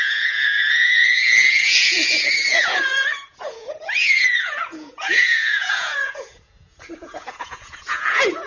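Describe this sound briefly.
A toddler screaming and crying.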